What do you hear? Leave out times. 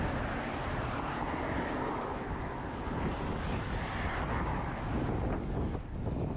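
Wind rushing over the microphone while cycling along a street.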